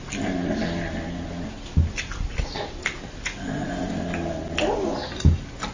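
Two drawn-out pitched vocal sounds, each lasting about a second and a half, with a few sharp clicks and knocks between and after them.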